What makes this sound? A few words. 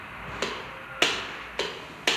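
clicks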